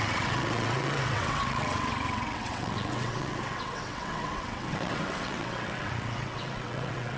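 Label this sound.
vehicle engine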